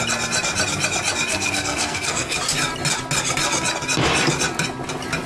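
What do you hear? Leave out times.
Wire whisk scraping and rubbing around a saucepan in quick repeated strokes, beating roux into chicken stock as it thickens into a gravy.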